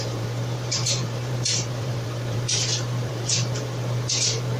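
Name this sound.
food preparation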